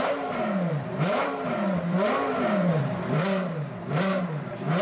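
Audi R8 GT race car's V10 engine blipped repeatedly on the throttle while stationary: about six quick revs, each rising sharply and falling back toward idle, roughly once a second.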